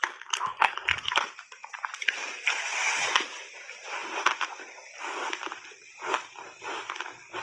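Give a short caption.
Close-up crunching and chewing of a frozen passionfruit ice block coated in matcha powder, as a steady run of sharp, irregular crunches.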